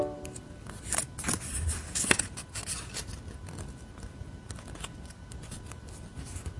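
Thin origami paper being folded and creased by hand: crisp rustling and crackling, busiest in the first few seconds, then fainter rubbing as the folds are pressed flat.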